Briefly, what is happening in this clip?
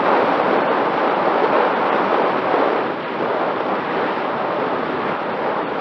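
Steady rushing wind and airflow noise on the microphone of a camera flying low and fast over grass on a rotor-driven craft.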